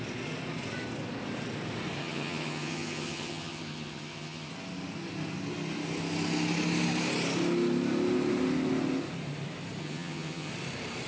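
A motor vehicle's engine running close by, growing louder toward the middle and dropping away suddenly about three-quarters of the way through, as if passing.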